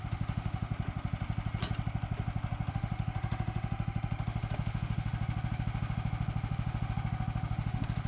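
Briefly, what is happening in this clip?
Hud-Son Oscar 428 sawmill's small engine idling steadily, with a few sharp knocks as a cant hook turns a log on the mill's steel track.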